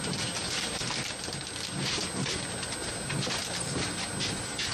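Close handling noise: scattered crackles and clicks of movement near the microphone.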